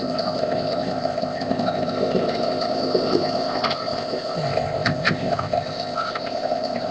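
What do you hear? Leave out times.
Underwater sound through a dive camera's housing: a steady muffled hum with the gurgling of scuba divers' exhaled bubbles, and a few sharp clicks.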